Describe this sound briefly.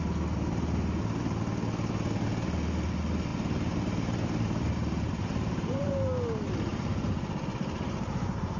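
Engine of a homemade karakat all-terrain vehicle running steadily under load as it drives along a dirt track, its note rising and falling a little.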